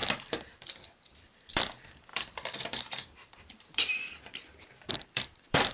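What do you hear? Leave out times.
Scattered sharp clicks, knocks and crinkling as the broken plastic housing and circuit boards of a smashed alarm clock are handled.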